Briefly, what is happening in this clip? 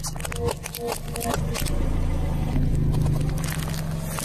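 A car tyre rolling slowly over small objects and crushing them, with crunching, crackling and scraping over the car's low idling engine. Several short takes follow one another, each breaking off abruptly.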